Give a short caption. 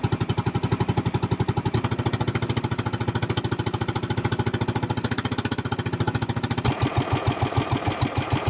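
A small boat engine running at a steady, rapid chug.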